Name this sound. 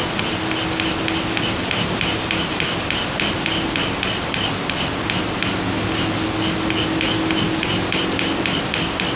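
colored pencil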